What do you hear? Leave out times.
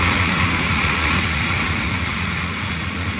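Honda 250 motocross bike engine, heard from the rider's onboard camera, revving up and down again and again as the throttle opens and closes around the dirt track, with wind noise.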